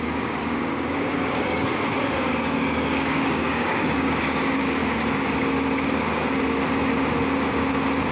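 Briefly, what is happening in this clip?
Tata Hitachi 200 tracked excavator working in broken rock: the diesel engine and hydraulics run with a steady hum while the bucket scrapes and rocks clatter.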